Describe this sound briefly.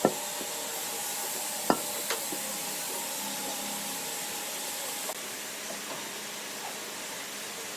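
Mortising machine running as its bit cuts a long slot in a wooden beam.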